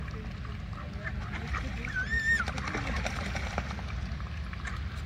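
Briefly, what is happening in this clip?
Duck calling.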